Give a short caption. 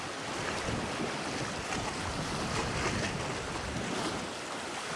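Wind rushing over the microphone in uneven gusts, with sea waves washing, heard aboard a small passenger ship on the Baltic.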